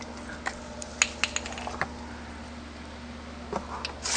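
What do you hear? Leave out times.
Aerosol brake cleaner sprayed in about five short hissing bursts onto a C6 Corvette's rear parking brake shoe and adjuster wheel, flushing out grime so the adjuster can turn. The spraying follows a stretch of scattered metallic clicks and taps from handling the brake parts.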